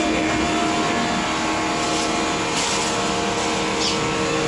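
Steady whirring hum of a small electric motor, like a fan, running without change, with a couple of brief high chirps about three and four seconds in.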